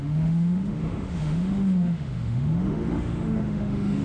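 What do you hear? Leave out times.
Jet boat engine running hard through whitewater rapids.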